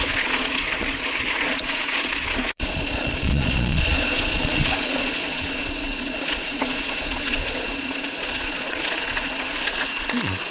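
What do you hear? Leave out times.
Mountain bike coasting downhill, its rear freehub ratcheting steadily, over tyre and wind noise.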